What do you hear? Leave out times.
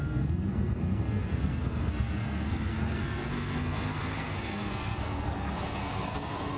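A turbocharged Buick and a V8 Camaro SS running at full throttle down a drag strip. Their engine notes repeatedly climb in pitch and fall back as they shift up through the gears.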